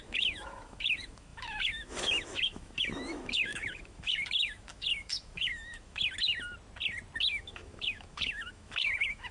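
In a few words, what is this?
budgerigar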